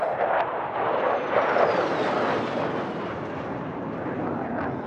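Thunderbirds F-16 fighter jet flying past low, its loud engine noise carrying a whine that falls steadily in pitch as it goes by. The jet noise then eases off and fades near the end.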